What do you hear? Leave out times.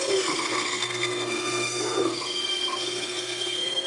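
Bandsaw running and cutting through a wooden block: a steady hiss over a low hum.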